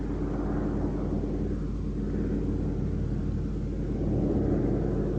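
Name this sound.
aircraft engine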